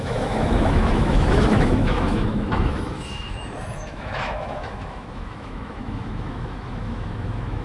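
A diesel private bus passing close alongside a slow-moving motorcycle, its engine rumble and road noise loudest during the first couple of seconds, then easing off to a lower steady vehicle and road rumble as it pulls ahead.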